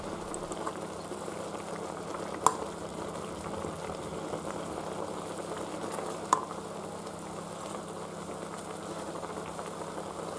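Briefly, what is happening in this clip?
Chicken pieces in a yogurt sauce sizzling and bubbling steadily in a metal kadhai, while a spatula stirs them and clicks against the pan several times.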